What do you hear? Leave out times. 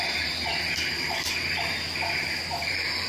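Tropical forest ambience.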